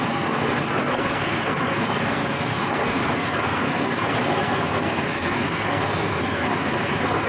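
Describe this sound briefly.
Air compressor running steadily under the hiss of a spray gun spraying chrome onto a steel wheel.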